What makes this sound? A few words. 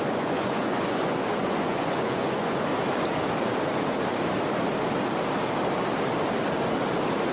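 wind and water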